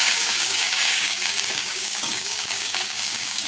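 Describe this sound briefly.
Hot oil sizzling loudly in a steel kadai as green leaves go into a tempering of garlic and dried red chilli.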